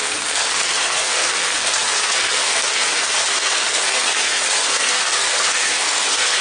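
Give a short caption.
Steady rain with an even hiss.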